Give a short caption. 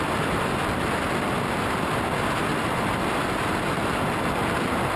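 Red Eagle FPV flying wing in flight, heard through its onboard GoPro: the motor and propeller running steadily under a heavy rush of wind over the camera's microphone.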